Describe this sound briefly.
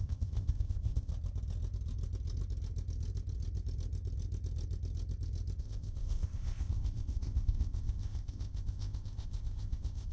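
Ford 460 big-block V8 in a 1978 Ford F-150, fitted with a custom-grind Comp cam and L&L headers, idling steadily after a cold start. It has a deep exhaust note with a fast, even pulse.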